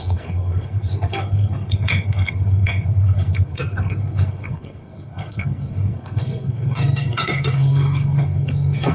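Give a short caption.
Eating at the table.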